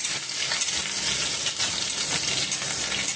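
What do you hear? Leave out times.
Sliced onions and green chillies sizzling in hot oil in an iron kadhai, with a metal spatula scraping and clicking against the pan as they are stirred. A steady low hum runs underneath.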